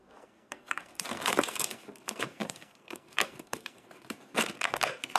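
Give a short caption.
Crinkling plastic packaging and clicks of plastic toy pieces being handled, in irregular bursts.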